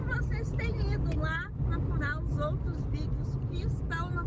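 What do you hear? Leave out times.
A woman talking inside a moving car, over the steady low rumble of road and engine noise in the cabin.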